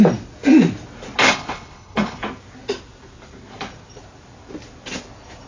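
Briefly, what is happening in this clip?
Hand tools being handled in a workshop.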